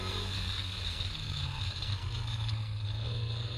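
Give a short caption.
BMW E30 318iS's four-cylinder engine pulling hard and revving up and down.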